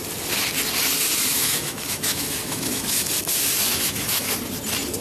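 Paper towel rubbed along the wooden top hand guard of a Mosin-Nagant 91/30 rifle, wiping off cosmoline softened in the sun. It goes in irregular hissing strokes, the longest about a second in.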